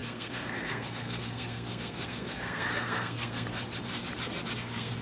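A bare hand rubbing back and forth over a rough, freshly patched concrete pool deck, giving a gritty scraping in quick, repeated strokes.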